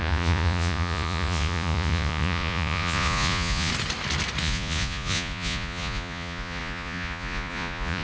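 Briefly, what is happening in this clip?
Motorised Lego train running along plastic Lego track.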